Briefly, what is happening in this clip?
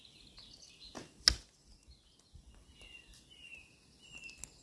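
Small woodland birds chirping and singing.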